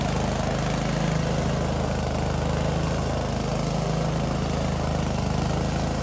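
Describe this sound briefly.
Gasoline engine of a walk-behind field and brush mower running steadily.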